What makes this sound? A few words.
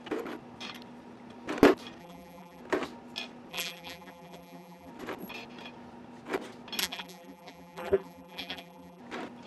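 ratchet wrench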